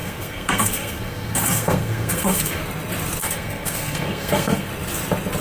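Wet raw peanuts being stirred through hot salt in a metal karahi with a wire-mesh strainer: irregular scraping and rattling strokes, about one or two a second. This is the slow-flame salt-roasting stage of making salted peanuts.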